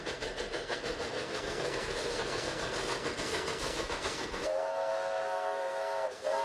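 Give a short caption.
Double-headed narrow-gauge steam train led by a 4-6-0 oil-burning locomotive approaching a road grade crossing, with steady exhaust and running noise.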